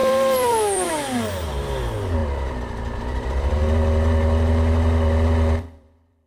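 Supercharged Mazda MX-6 engine heard through its front-mounted open intake filter: held at high revs, then released so the pitch falls away over about two seconds and settles to a steady idle. The sound cuts off suddenly near the end.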